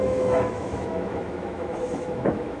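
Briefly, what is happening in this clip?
Seibu 2000-series electric train heard from inside the car, its traction motors whining in several tones that slide steadily down in pitch as it slows, with wheels clicking over rail joints.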